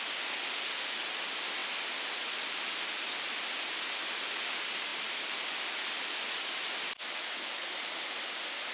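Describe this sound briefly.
Fukuroda Falls, a large multi-tiered waterfall, rushing down its rock face in a steady, unbroken noise of falling water.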